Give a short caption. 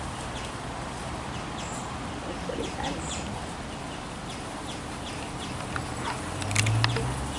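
Dogs playing on grass: scattered light ticks and rustles over a steady low outdoor rumble.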